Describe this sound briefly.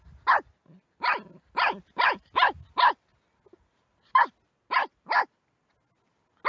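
Puppy barking at a snake in short, sharp yaps.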